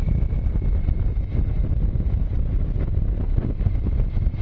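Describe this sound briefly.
Motorcycle riding along at steady speed: a constant low rumble of engine and wind rush on the microphone, with a faint high whine that drifts slowly up and down in pitch.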